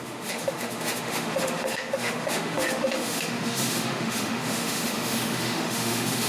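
Wooden spatula knocking and scraping in a metal frying pan: a run of light, ringing knocks for a few seconds, then stopping, over a steady background hum.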